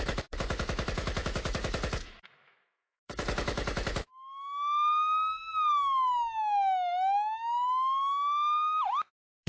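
Two bursts of rapid automatic gunfire, then a police siren wailing, its pitch rising, falling and rising again before it cuts off suddenly.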